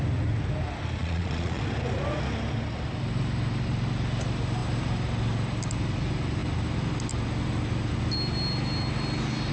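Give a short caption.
Bakery workroom noise: a steady low machine hum with indistinct voices in the background.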